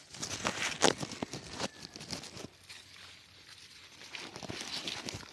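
Grass and leafy plants rustling and brushing close against the phone's microphone as someone pushes through dense undergrowth, in uneven crackly rustles that are loudest about half a second in.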